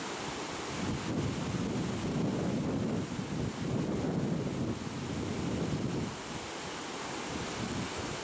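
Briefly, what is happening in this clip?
Wind buffeting the camera microphone.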